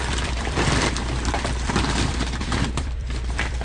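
Light rustling and scattered small knocks of items being handled and moved about off camera, over a steady low hum.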